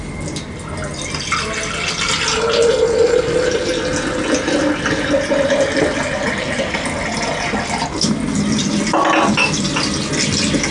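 Kitchen tap running water into a sink, starting about a second in and shutting off near the end. A brief loud clatter comes about eight and a half seconds in.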